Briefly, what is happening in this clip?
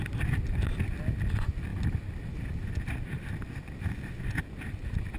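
Footsteps swishing through tall savanna grass as people walk.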